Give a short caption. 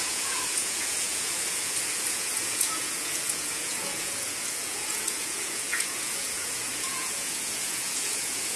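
Steady heavy rain falling on wet ground and a metal gate, with scattered sharper ticks of individual drops.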